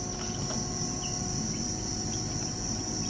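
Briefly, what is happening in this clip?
A steady, high-pitched chorus of chirping insects, with faint scattered chirps above a low outdoor rumble.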